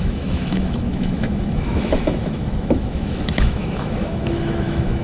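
Light handling noises, soft clicks and rustles, as a smallmouth bass is unhooked by hand and the soft-plastic lure pulled from its mouth. One sharper click comes about three and a half seconds in, over a steady low background noise.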